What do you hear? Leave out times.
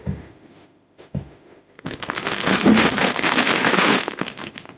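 Plastic packaging, bubble wrap and a clear plastic bag, crinkling as it is handled and pulled open, in four long spells with short pauses between.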